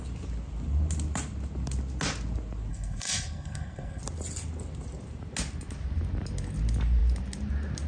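Four sharp, separate knocks or clicks spread over about four seconds, the third a little longer than the others, over a steady low rumble. The sound cuts off abruptly near the end.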